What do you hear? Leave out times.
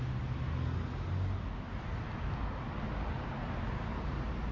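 City street traffic.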